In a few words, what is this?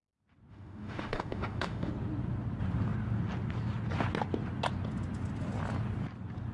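softball catch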